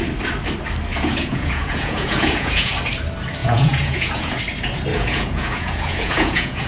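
A cloth being dunked and swished in a plastic bucket of water, then wrung out so water splashes and pours back into the bucket, with irregular sloshing and splashing throughout.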